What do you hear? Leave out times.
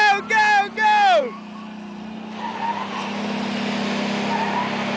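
Pickup truck engine held at high revs under heavy load, its rear tyres spinning in loose sand with a steady rushing spray of dirt.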